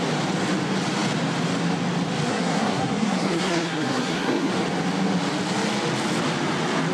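Many demolition derby cars' engines running and revving together in a loud, steady din that echoes around an indoor arena.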